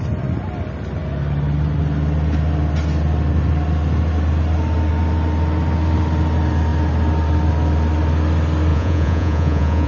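Farm tractor's diesel engine running steadily under load as it tills a flooded rice paddy, growing a little louder about a second in.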